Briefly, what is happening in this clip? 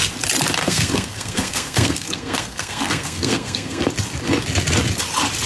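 Ice being bitten and chewed close to the microphone: quick, irregular crunches of hard ice.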